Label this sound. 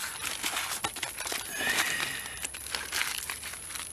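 aluminium foil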